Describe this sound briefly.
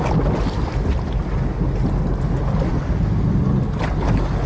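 Wind buffeting the microphone on a boat at sea over a steady low engine hum and water washing against the hull.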